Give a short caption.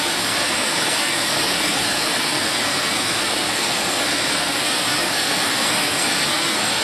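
Compressed-air paint spray gun hissing as it sprays paint onto a car.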